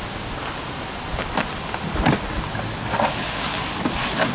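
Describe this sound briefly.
Handling noise from a Kolpin hard plastic gun case on a motorcycle: a few scattered knocks and clicks from the case.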